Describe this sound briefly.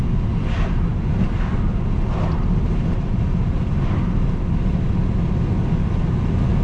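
A car driving: a steady low rumble of road and engine noise.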